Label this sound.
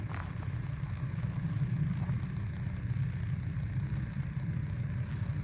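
rumble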